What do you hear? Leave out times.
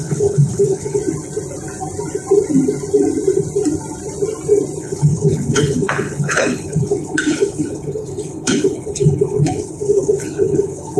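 Chicken and vegetable stir-fry sizzling in a deep frying pan: a steady hiss sets in as the glass lid is lifted off.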